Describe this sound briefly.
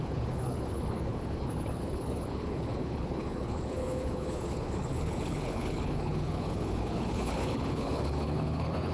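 Diesel engine of a 2008 New Flyer transit bus heard from inside the bus: a steady low rumble at idle.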